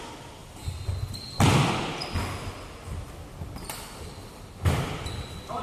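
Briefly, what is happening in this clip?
Badminton racquets striking a shuttlecock in a doubles rally.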